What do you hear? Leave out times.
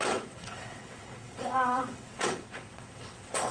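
Three sharp single hand claps.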